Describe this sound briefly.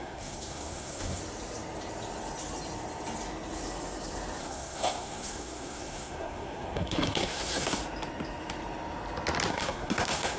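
A dog-food bag being handled.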